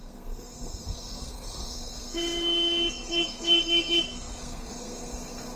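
Vehicle horn: one long honk, then four short toots in quick succession, about two and a half seconds in. Insects buzz steadily throughout.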